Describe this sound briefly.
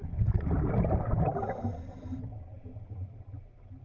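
Scuba diver breathing through a regulator, heard underwater.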